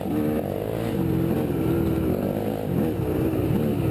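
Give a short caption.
Honda CR250 two-stroke dirt bike engine running hard on a trail ride, its pitch rising and falling again and again as the throttle opens and closes and the rider shifts gears.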